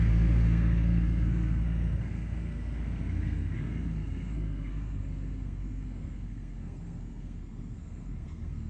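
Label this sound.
vehicle engine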